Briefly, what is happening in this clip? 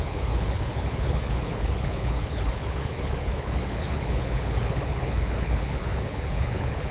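Wind buffeting the microphone, a steady low rumble that flickers in strength, with a few faint bird chirps.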